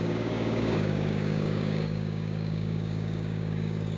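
John Deere tractor's diesel engine running under way at steady revs, its pitch settling about a second in after picking up speed.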